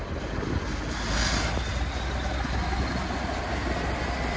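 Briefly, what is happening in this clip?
Diesel engine of a CP Series 1400 locomotive running as it hauls cereal hopper wagons past.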